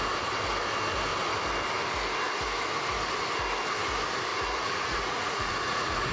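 Handheld hair dryer running steadily, a rush of air with a constant whine in it.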